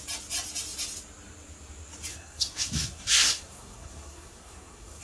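Charcoal stick scratching on drawing paper in a series of short, faint strokes, the loudest and longest about three and a half seconds in, with a soft knock just before it.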